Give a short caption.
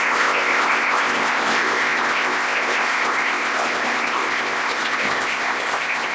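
Large audience applauding steadily.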